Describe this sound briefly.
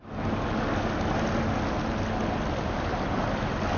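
Steady wash of wind on the microphone and small waves lapping along the shore.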